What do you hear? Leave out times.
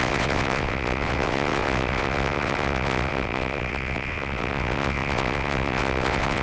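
Derbi Terra Adventure 125 motorcycle running at road speed, its single-cylinder engine droning steadily under heavy wind rush on the microphone.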